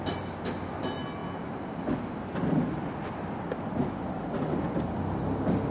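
A streetcar running on its rails with a steady low rumble, three short high metallic squeals about half a second to half a second in, and a few dull knocks later.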